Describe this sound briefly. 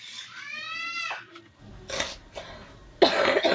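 A person coughing, three sudden coughs.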